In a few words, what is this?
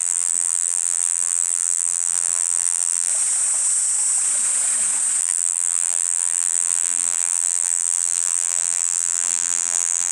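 cicada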